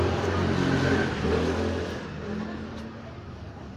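A motor vehicle's engine running close by, loudest for the first two seconds and then fading away.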